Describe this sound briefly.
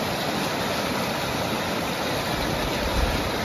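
Steady rush of river water running over shallow riffles.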